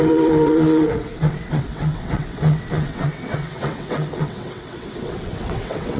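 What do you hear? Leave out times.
Steam locomotive C.P.R. 2023's chime whistle sounding four blasts, long, long, short, long: the grade-crossing signal, over the steady rumble of the engine.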